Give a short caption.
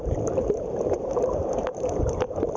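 Underwater sound on a coral reef, picked up through a camera's waterproof housing: a steady, muffled rushing hiss peppered with many small clicks and crackles.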